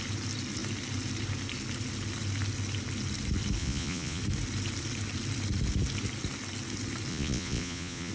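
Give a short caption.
Asparagus and red onion sizzling in hot oil in a pan, with scattered sharp knocks of a utensil against the pan as the vegetables are stirred.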